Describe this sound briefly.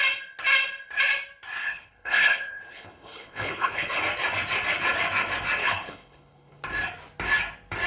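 Angle grinder with a cut-off disc cutting through a 3 mm-wall steel tube clamped in a vise.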